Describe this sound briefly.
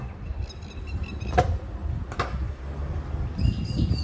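Stunt scooter wheels rolling on concrete with a low rumble, broken by a series of sharp clacks and knocks from the scooters.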